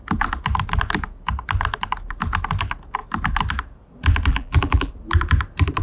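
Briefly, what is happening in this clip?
Typing on a custom mechanical keyboard fitted with handmade ceramic keycaps alongside PBT keycaps.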